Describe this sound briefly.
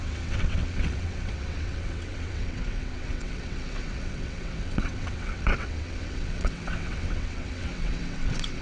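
Tour boat's engines running steadily at cruising speed, a low even drone, with the rush of the wake and wind. Scattered sharp clicks and knocks throughout.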